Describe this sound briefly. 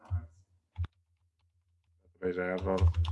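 Typing on a computer keyboard.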